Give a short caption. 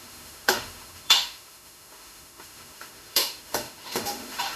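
A metal spoon stirring chicken curry in an aluminium pot. It scrapes and clinks against the pot's sides at irregular moments, about nine sharp knocks, over a faint sizzle of the chicken frying in ghee.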